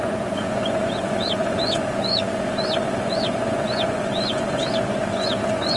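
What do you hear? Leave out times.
Newly hatched chick peeping.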